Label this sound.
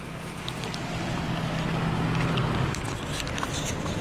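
bubble wrap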